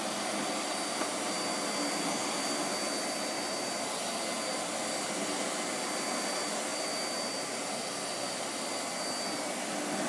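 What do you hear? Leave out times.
Miele S7 Cat and Dog upright vacuum cleaner switched on, its motor spinning up in a rising whine and settling into steady running with a high-pitched tone, vacuuming across a mat and a wooden floor.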